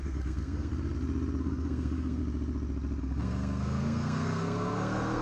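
Aprilia Tuono V4 Factory's V4 engine running at low, steady revs, then, a little over halfway through, the throttle opens and the revs climb steadily as the bike accelerates.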